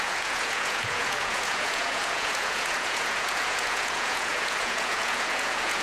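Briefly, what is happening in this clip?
Arena crowd applauding steadily, a dense mass of hand claps.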